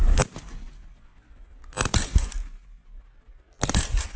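Three sharp cracks or knocks, about a second and a half apart; the second and third are short clusters of clicks. A low wind rumble on the microphone stops at the first crack.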